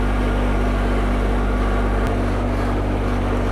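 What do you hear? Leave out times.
Small garden tractor's engine running steadily with a low hum.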